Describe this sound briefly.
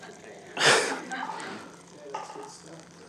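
Low, indistinct talking.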